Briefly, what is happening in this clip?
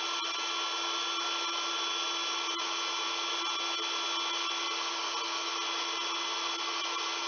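Electric air pump running steadily with a high whine, blowing air into an inflatable vinyl body pillow as it fills.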